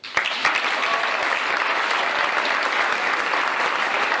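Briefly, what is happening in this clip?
The fading tail of a choir's final chord.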